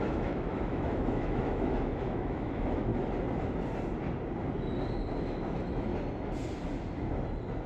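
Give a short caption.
An R62A subway train on the 6 local pulling into an underground station.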